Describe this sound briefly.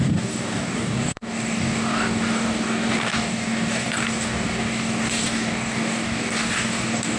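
A small engine running with a steady drone.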